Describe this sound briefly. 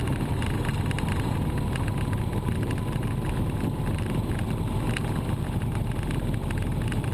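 Motorcycle engine running steadily under way, heard from a camera mounted on the bike, with wind noise over the microphone.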